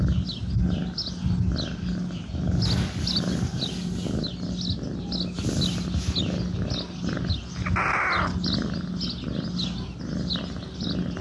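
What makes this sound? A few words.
bird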